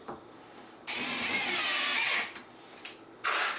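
Cordless drill-driver running for about a second and a half as it drives a screw through a metal shelf bracket into the wall, with a high whine over the motor noise. A short second burst of the drill comes near the end.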